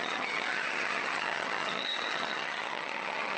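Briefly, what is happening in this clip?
Track-guided vintage-car ride running along its rail: a steady rolling noise with brief faint high squeals.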